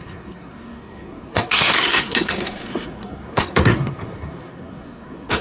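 Plastic computer keyboard slammed down on a desk: a loud crash with rattling clatter about one and a half seconds in, then a few more sharp knocks.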